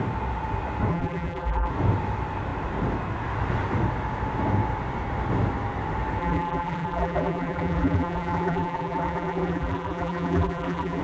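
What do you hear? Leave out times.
Keio 8000 series electric train running at speed, heard from inside the car: a steady low rumble with wheels knocking over rail joints, and a thin whine from the Hitachi SiC inverter and traction motors that climbs slowly in pitch as the train gathers speed.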